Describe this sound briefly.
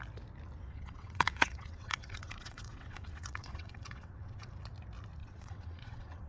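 Doberman chewing and crunching a whole raw squirrel, with wet bites and short cracks in quick succession.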